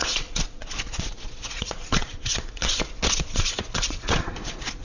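A tarot deck being shuffled by hand: a quick, irregular run of short rasps and flicks as the cards slide against each other.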